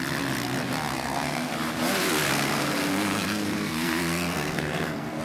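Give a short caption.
Motocross bikes revving hard through a rutted dirt corner, engine pitches rising and falling as they accelerate out of the turn.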